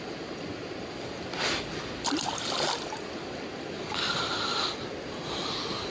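Shallow creek water running steadily, with a short splash and a couple of sharp knocks about two seconds in as a trout is let go back into the water.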